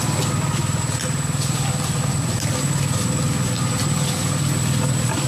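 Outdoor background: a steady low hum under a thin, steady high-pitched whine, with a few faint clicks.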